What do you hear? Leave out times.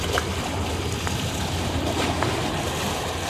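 Water splashing and sloshing as a hooked carp struggles at the surface, with a few sharp splashes, over steady wind rumble on the microphone.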